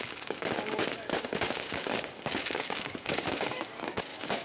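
New Year's fireworks going off in a rapid, irregular run of cracks and bangs, several a second, with crowd voices mixed in.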